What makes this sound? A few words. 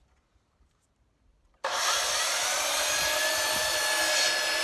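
miter saw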